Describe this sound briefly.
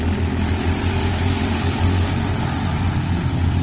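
A pack of racing go-karts with their small engines buzzing steadily as they lap the track, the sound swelling and fading a little as the karts come around.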